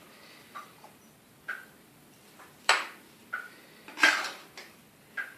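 Spoon knocking and scraping against a metal kadhai and a china bowl while halwa is scooped out: a series of short knocks about a second apart, the sharpest about two and a half seconds in, with a longer scrape a little after.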